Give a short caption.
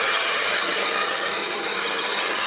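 Hand-held hair dryer blowing steadily.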